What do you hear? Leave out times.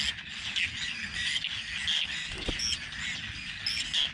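A colony of whiskered terns calling over the wetland: many short, harsh calls overlapping continuously.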